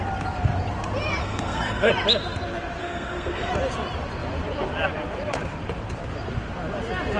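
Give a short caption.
Football players calling and shouting across the pitch, with sharp thuds of the ball being kicked now and then.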